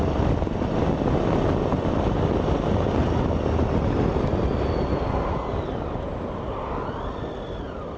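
Motorcycle engine and wind rush on the microphone while riding along, a steady rumbling noise that gradually gets quieter over the last few seconds as the bike eases off.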